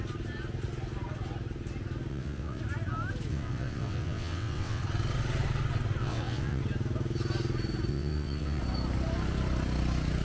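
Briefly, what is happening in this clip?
Busy street market ambience.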